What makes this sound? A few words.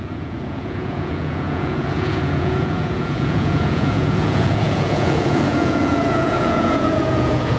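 freight train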